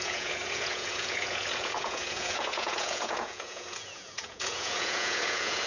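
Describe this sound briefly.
Handheld electric mixer running in a glass bowl, beating eggs into creamed butter and sugar.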